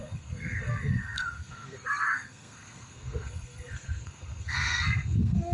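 A crow cawing about four times, harsh calls with the last two the loudest, over a low rumble.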